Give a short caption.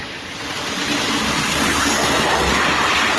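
Model railway train running along the track past the microphone, a steady rattle and rumble of wheels on rail.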